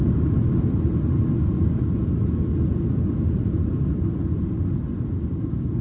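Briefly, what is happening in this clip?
Inside the cabin of a Boeing 767-300ER on its landing rollout: a loud low rumble of the wheels and engines that slowly dies away as the aircraft slows, with a faint steady whine above it.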